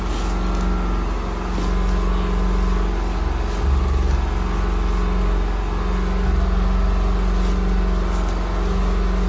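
A steady mechanical hum with a low rumble, like an engine or motor running, with a brief swell in the rumble about four seconds in.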